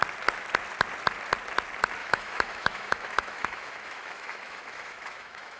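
Audience applauding, with one nearby clapper's sharp claps standing out at about four a second. The claps stop a little past halfway, and the applause dies away near the end.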